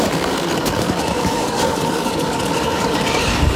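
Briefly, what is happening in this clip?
Radio-controlled scale crawler driving slowly across a snowy slope: its electric motor and gears give a steady, faint whine.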